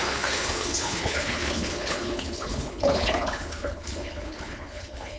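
Kitchen tap water running into a stainless-steel sink as dishes are washed by hand, with a sharp clatter of a dish or utensil about three seconds in.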